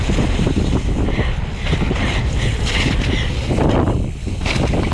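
Wind buffeting the camera microphone over the rumble and rattle of a mountain bike rolling fast down a dirt trail, with many small knocks as the tyres hit bumps.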